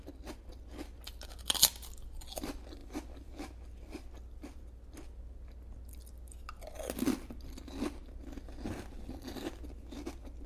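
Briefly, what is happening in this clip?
Crunching and chewing of crisp fried prawn crackers: a dense run of sharp cracks, with a few louder bites scattered through.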